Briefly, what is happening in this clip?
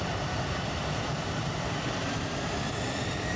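Citilink Airbus A320's turbofan engines running steadily, a whine over a low rumble.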